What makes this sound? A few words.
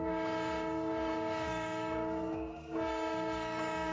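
vehicle horn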